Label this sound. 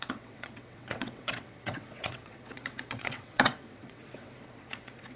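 computer keyboard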